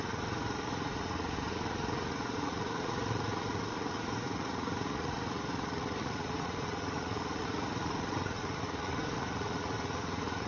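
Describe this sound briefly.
Continuous rolling noise of a mountain bike being ridden, a steady rumble and hiss picked up by the bike-mounted camera.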